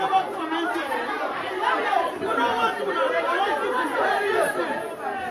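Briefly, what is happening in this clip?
Crowd of many people talking over one another in a packed room, a continuous babble of overlapping voices.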